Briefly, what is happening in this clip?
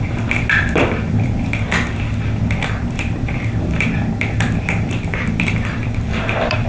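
Scattered light clicks and taps of kittens' paws and claws on a small plastic basket and tile floor as they climb in and around it, over a steady low hum.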